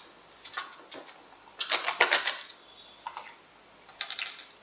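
Scattered light clicks and short rustles of food and tableware being handled at a table, with a louder cluster of them about two seconds in.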